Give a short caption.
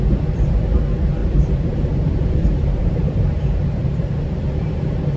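Steady low rumble of a GO Transit commuter train running along the track, heard from inside the coach.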